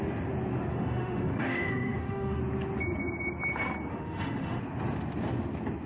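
Forklift running at a loading dock: a steady mechanical drone. There is a short clank with a falling pitch a little under one and a half seconds in, and a thin high whine for about a second after three seconds.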